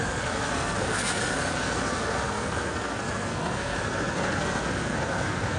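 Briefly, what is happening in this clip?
Magirus-Deutz truck's air-cooled Deutz diesel engine running steadily at low speed as the truck creeps through a narrow gate.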